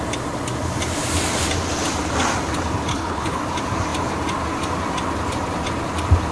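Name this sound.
ticking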